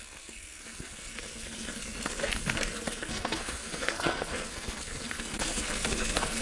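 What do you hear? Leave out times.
Bicycle ridden along a rough dirt trail: the bike rattling and clicking over the bumps over a steady low rumble.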